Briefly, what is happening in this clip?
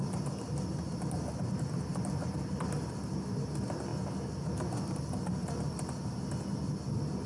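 Computer keyboard keys clicking in irregular runs of typing, over a steady low background hum.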